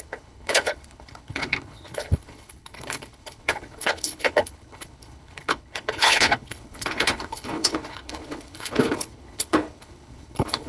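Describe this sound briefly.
Two loud, fast mechanical rattles.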